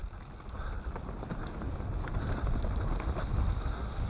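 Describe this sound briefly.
Enduro mountain bike descending a dirt forest singletrack: tyres rolling over packed dirt and leaves, with frequent rattles and clacks from the chain and frame over bumps. A low rumble of wind on the microphone rises and falls throughout.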